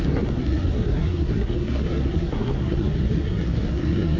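Suzuki SV1000S's V-twin engine running at a steady cruising speed. It holds one even note with no revving or gear changes.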